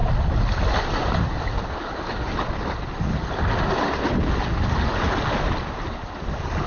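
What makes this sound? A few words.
wind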